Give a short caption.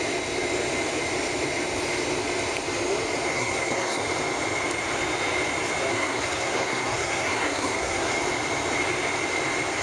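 Steady jet engine and air noise inside the cabin of a Boeing 767-400 as it taxis.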